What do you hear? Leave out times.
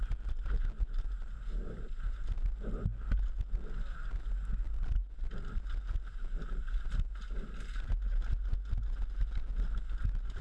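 Wind rumbling on a helmet-mounted camera's microphone as a downhill mountain bike descends a rough dirt trail, with frequent rattles and knocks from the bike over roots and rocks throughout.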